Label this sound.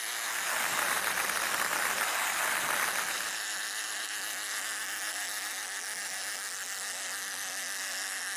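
toy mechanism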